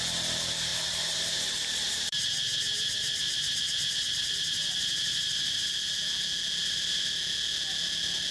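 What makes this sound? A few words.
insects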